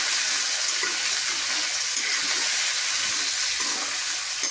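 Cubed potatoes frying in hot oil in a metal kadhai, a steady loud sizzle, stirred with a metal ladle.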